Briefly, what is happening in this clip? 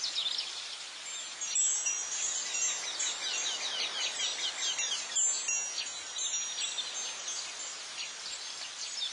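Wind chimes tinkling continuously, with many quick high notes overlapping over a steady hiss.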